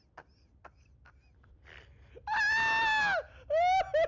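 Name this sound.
scream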